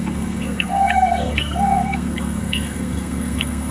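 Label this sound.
baby monkey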